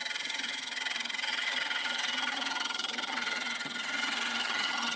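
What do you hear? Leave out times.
Bowl gouge cutting a spinning wood bowl blank on a wood lathe, shaping the bowl's outside.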